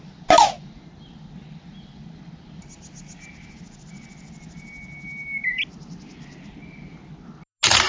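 Insects trilling in fast high pulses over a faint low rumble, with a thin whistling tone that grows louder around the middle. Two sharp knocks stand out, one about half a second in and one near the end.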